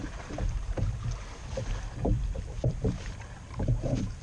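Irregular knocks and rustling of an angler shifting and handling gear in a fishing kayak while playing a hooked fish, over a low rumble. The loudest knock comes a little past the middle.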